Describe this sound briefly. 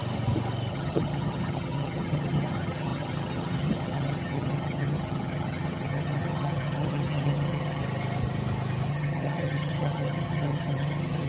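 Engine of a slow-moving road vehicle running with a steady low hum, under road and wind noise and a few small knocks and rattles.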